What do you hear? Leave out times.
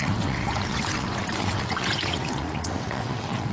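Water sloshing and splashing in a shallow kiddie pool as a baby's feet are dipped and kick in it, with scattered small splashes.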